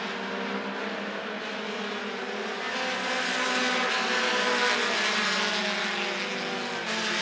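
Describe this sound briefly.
Several short-track stock car engines running hard at racing speed, their pitch rising and falling together as the cars work the corners and straights.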